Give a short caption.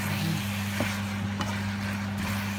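Pasta, chicken and mushrooms being tossed and stirred in a nonstick frying pan with a wooden spatula over a low sizzle.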